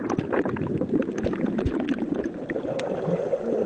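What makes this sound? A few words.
water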